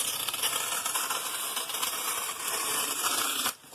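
Scissors slicing through a black plastic mailing bag in one continuous rasping cut that lasts about three and a half seconds and stops abruptly.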